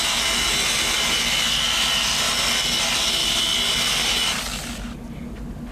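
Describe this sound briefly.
Electric polisher with a heavy wool pad running steadily against aircraft paint, a constant motor hum and whine, compounding off a high spot of ceramic coating.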